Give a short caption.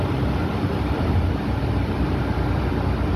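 Boat engine running steadily: a continuous low drone with a constant hiss over it.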